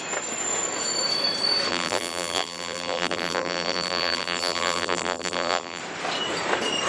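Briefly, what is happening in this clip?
Freight train of covered hopper cars rolling slowly past, steel wheels squealing and screeching against the rails over the rumble of the trucks.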